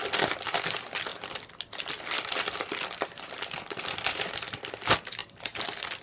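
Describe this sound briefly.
Candy packaging crinkling and rustling as it is handled, in long bouts broken by short pauses.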